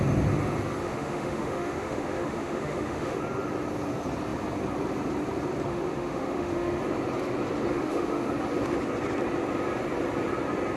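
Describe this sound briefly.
Boat's inboard engine idling steadily while still warming up, heard through the open engine hatch.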